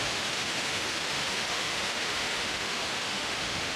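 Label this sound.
wind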